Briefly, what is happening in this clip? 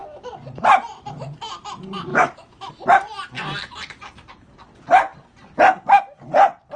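A small dog barking repeatedly in short, sharp yaps, about a dozen at uneven intervals.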